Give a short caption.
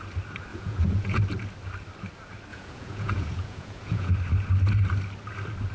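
Small waves slapping against a jet ski's hull, with wind buffeting the microphone and a few sharp knocks.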